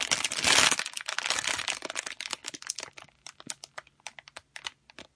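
Clear plastic packaging bag crinkling and crackling as it is handled. The crinkling is densest and loudest about half a second in, then thins to scattered crackles.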